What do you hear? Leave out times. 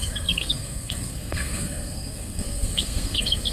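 Young chicks peeping.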